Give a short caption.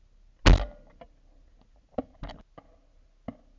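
Shotgun firing steel-shot duck cartridges.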